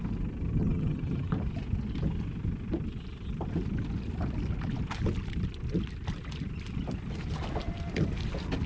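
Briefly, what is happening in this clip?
Steady wind noise on the microphone over small waves lapping against the hull of a small boat at rest, with many light clicks and taps of water against the boat.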